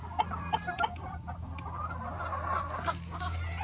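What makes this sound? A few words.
chicken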